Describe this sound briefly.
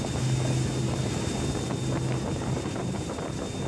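Wake boat engine running with a low hum that swells and fades, under the steady rush of churning wake water and wind buffeting the microphone.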